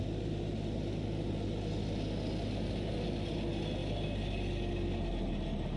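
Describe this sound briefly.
Tractor diesel engine running steadily.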